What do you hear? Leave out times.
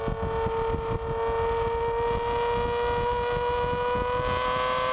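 The 5.9-litre V12 of a modified 2014 Aston Martin V12 Vantage S, heard at the exhaust, pulling under load with the revs climbing slowly.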